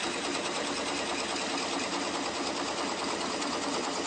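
Delta 16.5-inch drill press, run slowly by a VFD at about 280 RPM, boring into hardwood with a large Forstner bit: a steady, rapid, even chatter of the cutting bit.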